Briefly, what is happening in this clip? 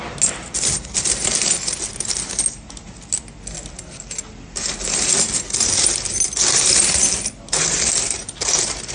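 A hand sifting through a heap of thin metal pet pendants and dog tags, the pieces clinking and jingling against each other in irregular bursts.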